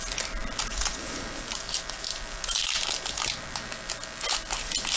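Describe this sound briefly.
The wrapper of a Topps Gypsy Queen baseball card pack being torn open and crinkled by hand.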